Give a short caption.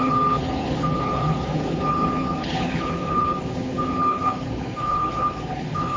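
Bobcat skid-steer loader's diesel engine running steadily.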